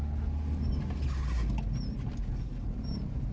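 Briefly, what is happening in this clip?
Car engine running steadily while driving along a muddy dirt road, heard from inside the cabin as a low rumble.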